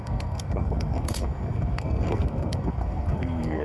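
A man's low rumbling vocal imitation of a rough, misfiring engine idle, the sound of a Ford Windstar with oil-fouled spark plugs. A voice comes back near the end.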